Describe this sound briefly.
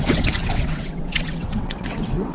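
A run of clicks and rattles.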